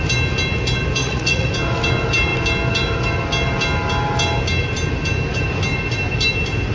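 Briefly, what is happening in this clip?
Horn of an approaching train sounding a series of separate blasts.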